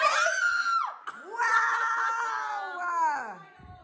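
Women squealing with excitement: a high squeal that slides up and holds for about a second, then a long drawn-out call that falls in pitch and fades out near the end.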